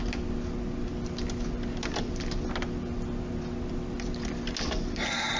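Scattered light clicks and taps of a stylus on a pen tablet as numbers are handwritten, over a steady low electrical hum. A short rasping noise comes about four and a half seconds in.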